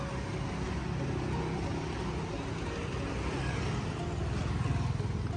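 Motor vehicle engine running in street traffic, a steady low rumble that grows louder about four and a half seconds in.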